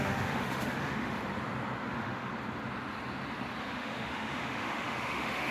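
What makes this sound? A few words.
vehicle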